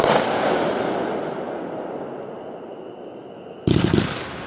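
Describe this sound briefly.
Aerial fireworks bursting.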